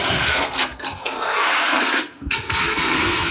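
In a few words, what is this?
tin toy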